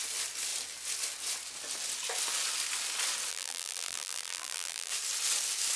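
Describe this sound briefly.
Plastic-gloved hands crinkling and handling sticky ripe jackfruit flesh, with many small clicks over a steady hiss.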